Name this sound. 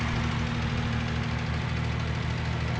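car engine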